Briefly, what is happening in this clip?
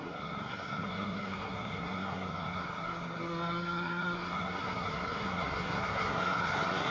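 Duramax V8 turbo-diesel pickup engine revving hard while driving, with heavy wind and road rumble on the microphone.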